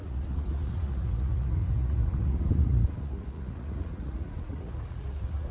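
Mercury outboard motor running steadily as the boat trolls, with a low drone that swells and eases slightly. Wind and the rush of the wake are mixed in.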